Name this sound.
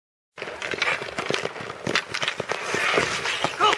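hockey game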